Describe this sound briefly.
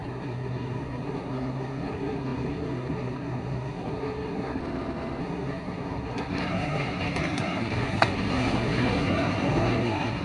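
Truck engine heard from inside the cab, running at a steady pace.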